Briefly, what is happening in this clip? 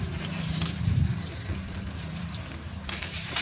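Footsteps on a concrete and gravel path, as irregular short scuffs and clicks.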